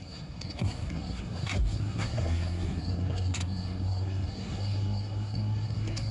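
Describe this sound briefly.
Scattered clicks and knocks of hands and tools working on the snowmobile's engine parts.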